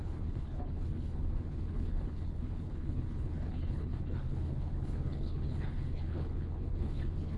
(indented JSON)
{
  "title": "內灣線, Hengshan Township, Hsinchu County - In the train compartment",
  "date": "2017-01-17 12:31:00",
  "description": "In the train compartment, tourist",
  "latitude": "24.71",
  "longitude": "121.18",
  "altitude": "254",
  "timezone": "Asia/Taipei"
}